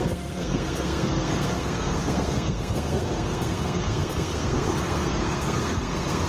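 Motorcycle riding along a road at a steady cruising speed: engine running under a constant rush of wind and road noise.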